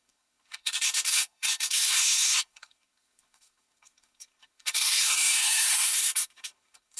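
Hand-held power tool run in three short bursts of about a second each, the last one slightly longer with its motor pitch sagging as it runs, followed by a few light clicks of handling.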